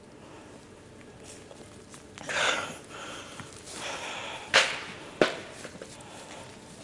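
A large board being handled: a short rustling shuffle, then two sharp clacks about two-thirds of a second apart.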